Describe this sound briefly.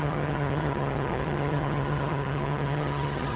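Avanti West Coast express train standing at the platform, running with a steady hum and a faint, thin high whine from its onboard equipment.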